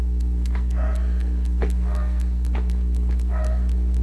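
A steady low electrical hum with a fast, regular faint ticking, about four ticks a second. Three brief faint whines come near one, two and three and a half seconds in.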